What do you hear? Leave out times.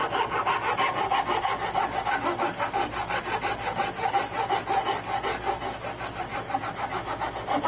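Hand file rasping back and forth across the edge of an oak board in steady repeated strokes.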